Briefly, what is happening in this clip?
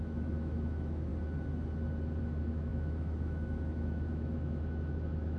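Jet airliner cabin noise in cruise: the low, steady drone of the engines and rushing air, with a few faint steady hums above it.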